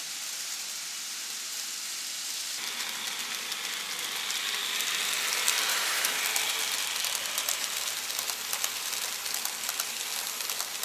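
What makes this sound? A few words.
hiss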